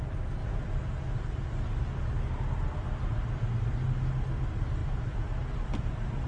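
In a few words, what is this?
car engine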